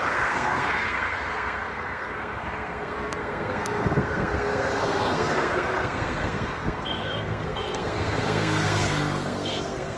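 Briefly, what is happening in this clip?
Outdoor street noise: wind on the microphone and passing vehicle traffic.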